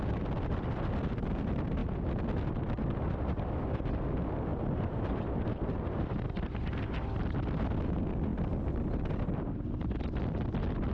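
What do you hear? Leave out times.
Steady wind rushing over the microphone of a bass boat running at speed, with the boat's motor and water noise underneath.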